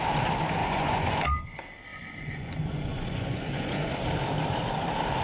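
A single sharp shot from an FX Impact .30-calibre PCP air rifle about one and a half seconds in, with a brief ring after it, over a steady background rush.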